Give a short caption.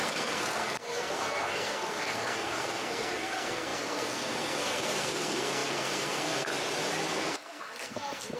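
City street noise from road traffic, broken by abrupt cuts.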